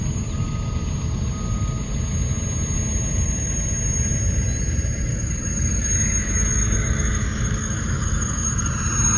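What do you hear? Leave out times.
Model Magnus-effect twin rotorcraft in flight: its spinning rotors make a whirring hum with a steady high whine.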